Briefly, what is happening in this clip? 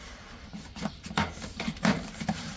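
Hands handling and fitting hard plastic parts: scattered light clicks.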